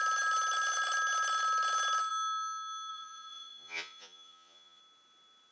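500-type rotary desk telephone's bell ringer ringing once for about two seconds on a test ring cycle, then dying away. About three and a half seconds in come two clicks as the handset is lifted off the cradle.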